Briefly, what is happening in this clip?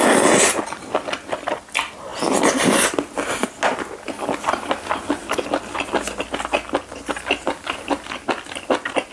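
Close-miked chewing and mouth sounds of a person eating seafood pasta: a steady run of small wet clicks and bites.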